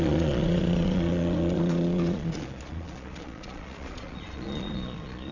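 An engine running with a steady low hum that cuts off about two seconds in, followed by faint, repeated bird chirps.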